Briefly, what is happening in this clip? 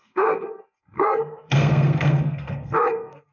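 Pakistani bully kutta barking: a string of deep, irregularly spaced barks.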